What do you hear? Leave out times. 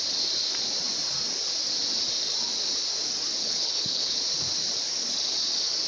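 A chorus of insects shrilling steadily at a high pitch, unbroken and without change in level.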